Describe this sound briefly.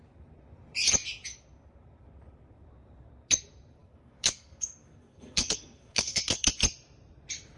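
Lovebirds chirping.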